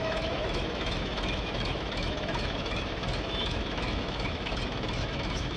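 ACE mobile crane's diesel engine running steadily close by, with a rapid even pulse to its sound.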